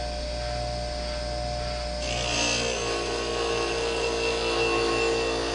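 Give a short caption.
Bench grinder with a CBN wheel running with a steady hum.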